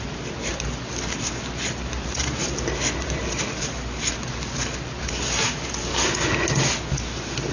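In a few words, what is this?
knitting needles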